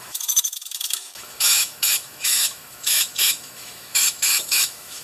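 A run of about eight short hissing bursts, roughly two a second, beginning about one and a half seconds in after a faint crackle.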